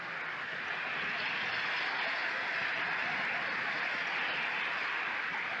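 Sea waves washing onto the shore: a steady hiss of surf that swells from about half a second in and eases off near the end.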